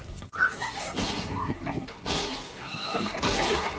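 Short, high-pitched yips and whines from a dog, among scattered background voices.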